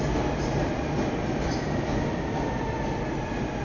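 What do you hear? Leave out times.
Renfe Civia electric commuter train moving along an underground platform, slowing.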